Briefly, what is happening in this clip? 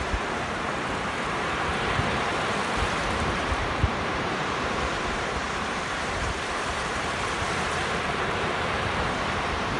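Small surf breaking and washing up a sandy beach: a steady rushing that swells and eases.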